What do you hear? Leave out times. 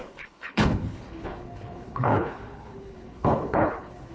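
Poultry calling: a fast run of short, repeated calls.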